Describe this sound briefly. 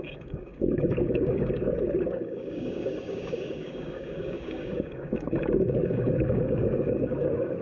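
Scuba diver breathing through a demand regulator underwater.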